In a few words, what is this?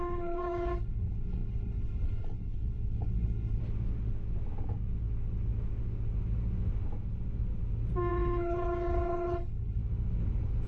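train horn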